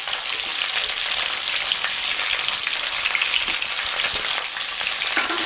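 Hot cooking oil in a nonstick kadai sizzling steadily around freshly added whole tomatoes, coriander leaves and garlic, with a fine crackle through it.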